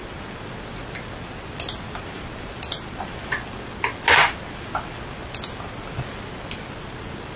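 Computer mouse clicks, several in quick pairs, with one louder, fuller knock about halfway through.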